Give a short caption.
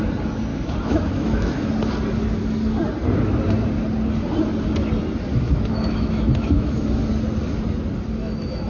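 Boxing sparring in a ring: occasional soft thuds of gloved punches and footwork on the canvas over a steady low hum and indistinct background voices.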